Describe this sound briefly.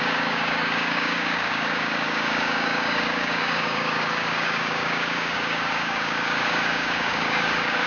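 Old John Deere walk-behind snowblower's single-cylinder engine running steadily under load while it clears heavy wet snow.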